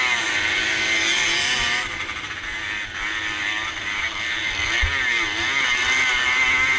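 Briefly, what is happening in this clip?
Classic motocross bike's engine heard from a handlebar-mounted camera, revving up and down with gear changes and throttle, under wind rush.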